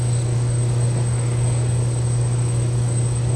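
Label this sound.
hum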